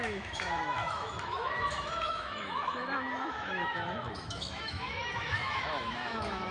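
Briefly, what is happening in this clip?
Basketball game in a gymnasium: a ball bouncing on the court amid players' and spectators' voices calling out and talking, with the hall's echo. A few brief high-pitched tones cut through.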